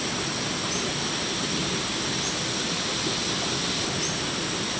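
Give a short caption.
Steady forest insect drone in a high, even band, with three faint short chirps.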